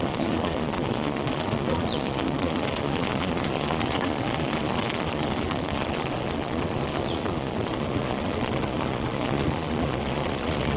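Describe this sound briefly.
Steady rain falling on a city street: an even hiss, with a few faint ticks from drops.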